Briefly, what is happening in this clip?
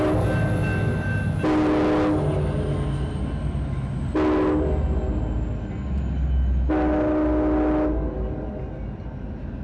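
Amtrak F59PHI locomotive's five-chime air horn blowing about eleven blasts, some long and some short, in repeated grade-crossing signals, each a little fainter as the train pulls away down the street.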